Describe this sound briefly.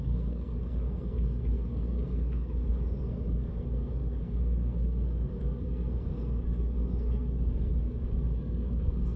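Steady low rumble, with a few faint short clicks scattered through it.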